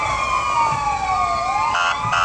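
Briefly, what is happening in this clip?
Several emergency-vehicle sirens sounding together as fire engines pass.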